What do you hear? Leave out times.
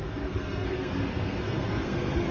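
Sydney Trains Tangara electric train running into the station, its rumble growing steadily louder as it draws closer and passes, with faint thin tones from the running gear above it.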